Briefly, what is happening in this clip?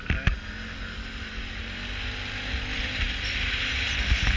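Motorcycle ride on a rough road: a steady rush of wind and road noise with the engine running underneath.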